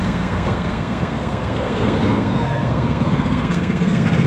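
A motor vehicle engine running steadily at idle, with street traffic noise.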